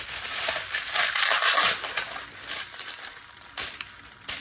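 Plastic bubble wrap rustling as it is unwrapped by hand, loudest in the first two seconds, then a couple of light taps near the end.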